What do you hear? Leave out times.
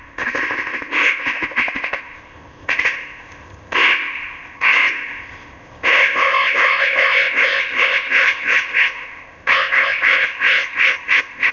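JJ Lares Hybrid duck call blown by mouth, imitating a mallard hen.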